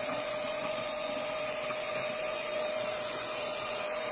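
Mini vacuum cleaner running steadily with an even, high whine while it sucks up paper snippets.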